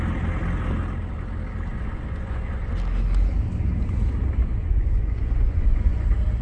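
Cab noise of an old pickup truck with a 6.5-litre diesel V8 driving slowly: a steady low engine and road rumble with tyre noise.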